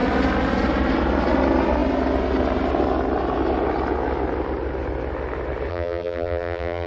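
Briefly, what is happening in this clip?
Air-ambulance helicopter flying past and coming in low.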